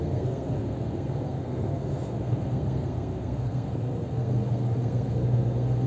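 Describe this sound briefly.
Engine and tyre noise of a car on the move, heard from inside the cabin: a steady low rumble.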